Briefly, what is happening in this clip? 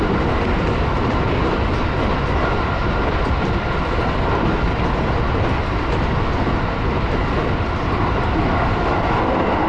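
Cab-interior sound of a 701-series electric multiple-unit train running steadily at speed. Wheels rumble on the rail, with a faint steady whine and occasional clicks over rail joints.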